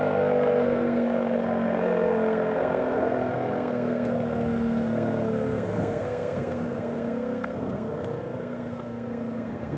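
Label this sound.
warning siren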